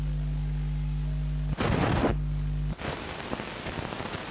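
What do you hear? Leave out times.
A steady low electrical hum.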